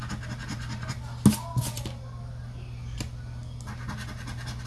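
Scratch-off lottery ticket being scratched with a round scratcher tool: quick rasping strokes that stop for a moment in the middle and start again near the end. A sharp knock about one and a half seconds in is the loudest sound, and a steady low hum runs underneath.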